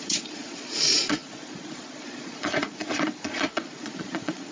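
Small clicks and rustles from plastic makeup containers being handled. There is a short hiss about a second in, a sharp click just after it, and a quick run of clicks around the middle.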